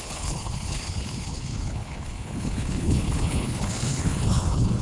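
Jetex solid-fuel rocket motor hissing as the small model jet flies away, the high hiss fading as it goes. A low rumble rises about halfway through.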